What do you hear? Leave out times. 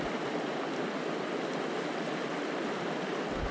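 Steady rush of a fast mountain river.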